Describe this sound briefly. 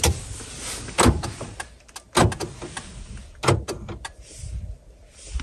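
A series of sharp knocks and clicks at irregular intervals over low rustling, about six in all.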